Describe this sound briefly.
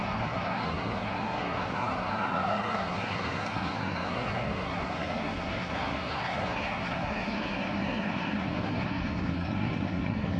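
Boeing 737 jet engines spooling up to takeoff thrust and running loud and steady as the airliner rolls away down the runway, with a whine that glides up and down in pitch.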